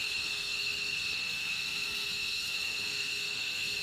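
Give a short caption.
F-15 Eagle's Pratt & Whitney F100 turbofan engines running with a loud, steady, high-pitched whine.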